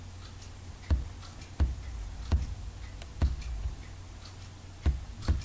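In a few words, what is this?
computer clicks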